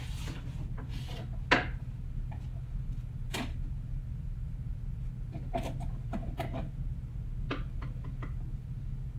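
Scattered knocks and clicks of paint supplies being gathered and handled, the sharpest about a second in, over a steady low hum.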